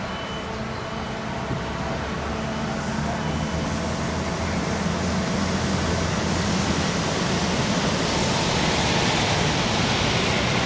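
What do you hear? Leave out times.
Steady harbour waterfront noise, a low rumble under an even hiss.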